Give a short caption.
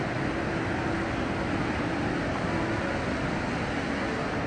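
Steady ambience of a large indoor atrium: an illuminated fountain's jets splashing into its pool, blended with a distant murmur of people.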